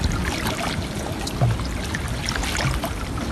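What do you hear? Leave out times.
Small sea waves lapping and washing against the rocks of a breakwater, with scattered light clicks from a spinning reel being handled.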